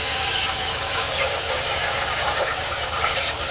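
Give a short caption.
Jasic Cut 45 air plasma cutter on a CNC table cutting steel plate.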